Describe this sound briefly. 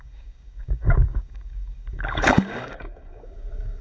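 Sea water sloshing and gurgling against a waterproof action camera at the surface.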